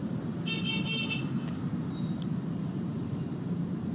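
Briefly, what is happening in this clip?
Steady low rumble of background road traffic.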